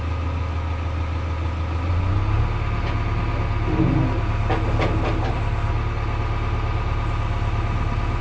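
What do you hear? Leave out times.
JCB 3DX backhoe loader's four-cylinder diesel engine running, heard from the cab.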